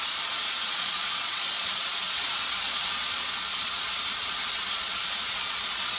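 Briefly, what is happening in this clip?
Air hissing steadily out of a 2011 Chevrolet Volt's tire through the valve stem, held open with an air chuck. The tire is being deflated so that its TPMS sensor transmits during the relearn.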